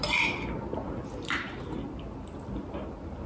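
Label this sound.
spoon and bowl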